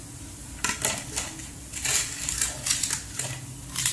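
Ingredients and fingers working through rice-flour batter in a stainless steel bowl: scattered soft scrapes and light clinks against the steel, several in a row, spaced about half a second to a second apart.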